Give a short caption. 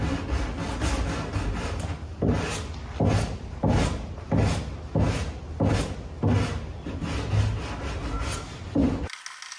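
Hand sanding of fairing compound on the underside of a fibreglass boat davit, the abrasive rubbing back and forth. It starts as a steady scrub.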